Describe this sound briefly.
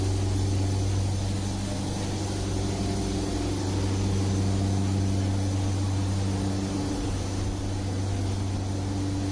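Machinery running steadily with a deep, even hum.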